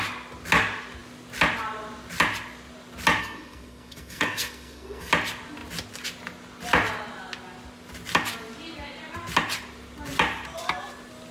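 Chef's knife slicing a zucchini on a plastic cutting board: each cut ends in a sharp knock on the board, about one a second, and the cutting stops near the end.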